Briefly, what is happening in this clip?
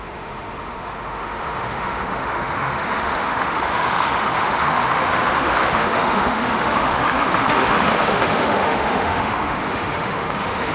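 Cars passing on a wet, slushy road, their tyre noise swelling and fading.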